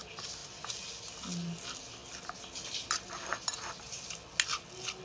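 Metal fork clicking and scraping on a ceramic plate in quick, irregular strokes, mashing soft fermented cassava (tape).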